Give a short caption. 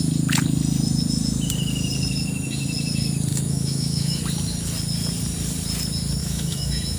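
Outdoor ambience.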